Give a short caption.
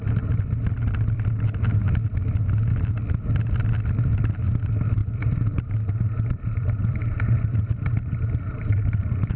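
Steady low wind rumble on the camera microphone as an enduro mountain bike rolls fast down a loose scree trail, with the tyres crunching over stones and the bike clattering and rattling throughout.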